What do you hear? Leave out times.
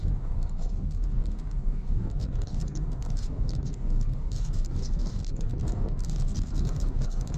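Car driving on a dirt and gravel track, heard from inside the cabin: a steady low rumble of tyres and engine with continuous crackling of gravel under the tyres.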